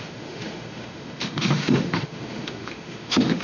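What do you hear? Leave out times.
Leather strips being handled and cut to length on a wooden workbench: scattered scrapes, rustles and light knocks as the lining leather is moved about and a knife slices through it.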